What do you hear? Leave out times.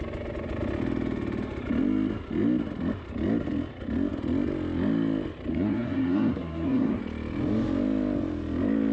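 Husqvarna TX300i two-stroke fuel-injected dirt bike engine being ridden hard in short throttle bursts. Its pitch climbs and drops over and over with brief lulls between.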